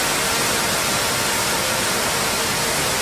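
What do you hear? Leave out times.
Steady machinery noise of a running stone flour mill plant: an even hiss with a few faint steady hums, with no rhythm and no breaks.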